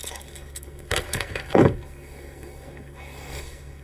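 Small metallic clinks and rattles from a hard jerkbait's treble hooks swinging on the line: a click at the start, a few short clinks about a second in and a sharper one a little later.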